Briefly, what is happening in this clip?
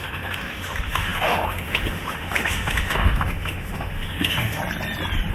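Thick rendang in a large wok bubbling and sizzling as it cooks down, with faint small ticks and scrapes.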